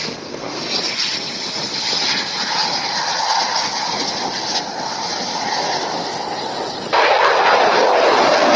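Eurofighter Typhoon's twin turbofan engines running as the jet moves along the runway. About six and a half seconds in, the sound cuts abruptly to much louder jet noise from the Typhoon in flight, falling in pitch as it passes.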